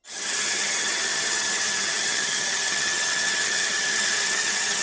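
Compressed-air paint spray gun hissing steadily as it sprays paint, with a thin steady whine in the hiss; the hiss drops a little near the end.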